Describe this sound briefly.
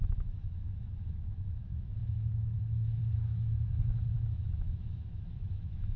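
Car driving on a paved road, heard from inside the cabin: a steady low rumble of engine and tyre noise.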